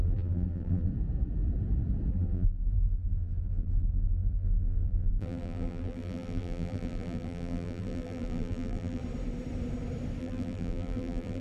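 Jet airliner on the ground, heard from inside the cabin as a steady low rumble. About five and a half seconds in it cuts to the inside of a moving subway train: running noise with a steady motor hum.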